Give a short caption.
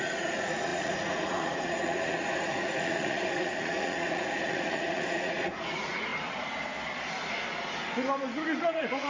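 Gas cutting torch burning through the steel shell of a scooter muffler.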